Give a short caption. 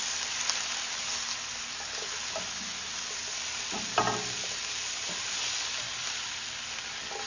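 Sliced mushrooms, red bell pepper and onion sizzling in a hot nonstick skillet as they are stirred with a spatula: a steady sizzle with a few brief knocks and scrapes of the spatula on the pan.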